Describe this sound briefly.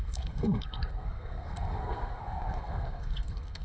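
A person chewing hot buffalo cheese curds, with scattered crinkles and clicks from the plastic bag they are eaten from.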